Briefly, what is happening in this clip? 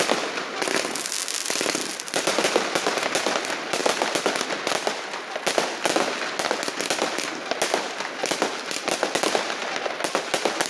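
Fireworks going off.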